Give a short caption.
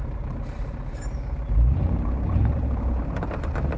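UAZ-469 off-road vehicle's engine running under load as it drives through snow and brush.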